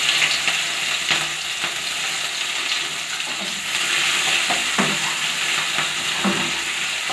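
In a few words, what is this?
frying onion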